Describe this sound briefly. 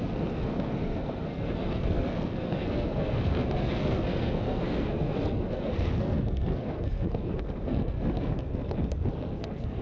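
Steady wind noise buffeting the microphone of a rider-mounted camera as the horse gallops across open ground.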